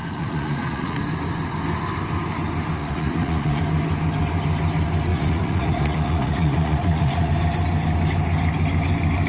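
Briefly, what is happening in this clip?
1965 Pontiac GTO's 389 V8 with tri-power carburettors idling steadily, getting louder toward the rear of the car.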